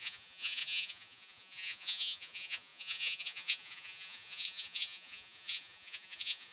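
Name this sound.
clicking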